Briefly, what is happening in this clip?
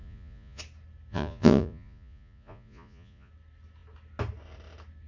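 Craft supplies handled on a tabletop: a few sharp clicks and knocks.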